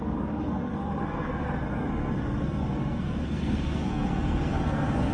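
Helicopter circling overhead, its rotor and engine giving a steady low drone that grows gradually louder.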